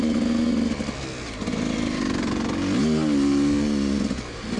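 Dirt bike engine running under throttle. It eases off about a second in, picks up again, rises in pitch as it accelerates around three seconds in, and backs off near the end.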